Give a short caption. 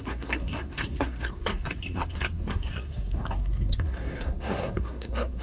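Close-miked chewing and biting of spicy sundae gukbap (Korean blood-sausage and pork soup).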